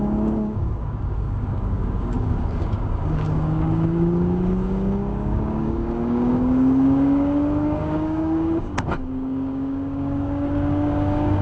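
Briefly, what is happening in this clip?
Audi B5 RS4's 2.7-litre twin-turbo V6, heard from inside the car, pulling hard under boost on track.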